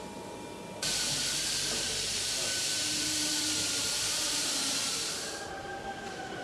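Compressed air hissing in a steady rush that starts suddenly about half a second in and dies away a couple of seconds before the end, over a low workshop hum with faint steady tones.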